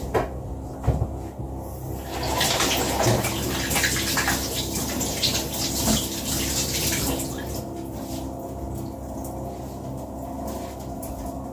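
Kitchen tap running into a sink while hands are washed under it. The water starts about one and a half seconds in and stops a little past the middle, after a few light knocks at the start.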